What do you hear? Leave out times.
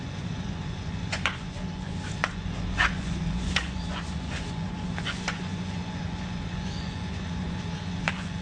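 Steady hum of an automatic bubble blower's small electric motor, with irregular sharp clicks and taps scattered throughout.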